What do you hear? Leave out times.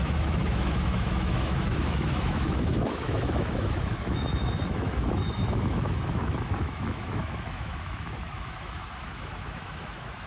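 Road traffic passing close by.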